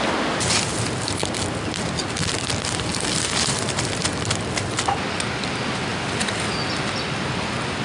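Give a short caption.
Leaves rustling and stems and roots crackling in a string of short sharp snaps as a ginger plant is pulled up by hand, over a steady outdoor hiss.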